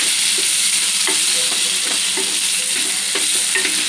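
Eggs sizzling in hot oil in a kadhai as a wooden spatula stirs and scrambles them into the onion and tomato masala for egg bhurji. Short scrapes of the spatula against the pan come every half second or so over a steady sizzle.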